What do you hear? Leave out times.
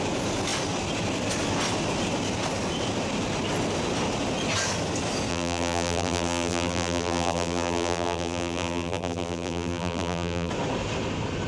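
Covered hopper cars of a unit phosphate freight train rolling past, the wheels clicking over the rail joints, the noise easing off as the train moves away.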